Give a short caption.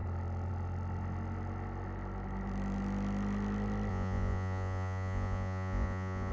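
Motorcycle engine running under way.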